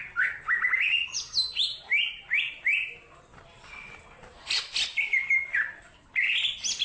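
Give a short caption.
Green leafbird (cucak ijo) singing.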